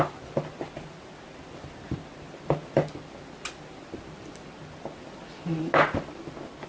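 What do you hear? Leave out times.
Kitchen knife cutting a block of cheese into cubes on a cutting board: scattered light taps and clicks of the blade meeting the board.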